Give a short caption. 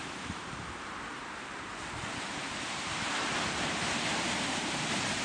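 Heavy surf breaking and washing up a shingle beach.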